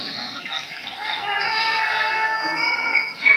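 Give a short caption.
Dawn chorus: many birds chirping and twittering continuously and overlapping, with roosters crowing several times among them.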